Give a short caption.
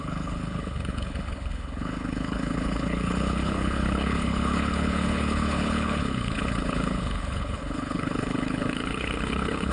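Honda XR650R's big single-cylinder four-stroke engine running under load as the dirt bike rides along a trail, heard from a helmet camera with wind noise.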